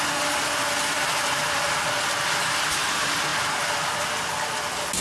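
RFC 4-4-1 water filling machine for 5L bottles (washing, filling and capping heads over a conveyor) running with a steady mechanical hum and a steady tone, with one sharp knock about five seconds in.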